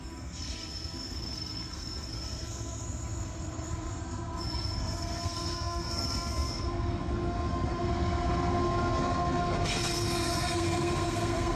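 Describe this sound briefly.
Two Aurizon diesel-electric freight locomotives approach and pass.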